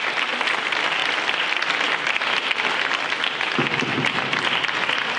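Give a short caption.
Audience applauding.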